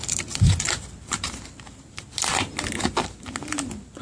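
Wax-coated aluminium foil crinkling and tearing as it is unwrapped by hand, in short scattered bursts of crackle.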